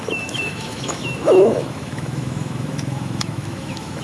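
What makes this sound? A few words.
monkey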